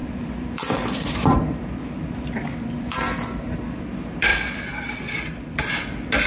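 Metal bench scraper scraping chopped chicken across a wooden cutting board and into a stainless steel bowl: about six short scrapes and knocks, spaced irregularly, the sharpest near the start.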